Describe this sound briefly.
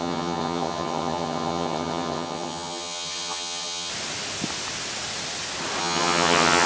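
Flowing water with no voices.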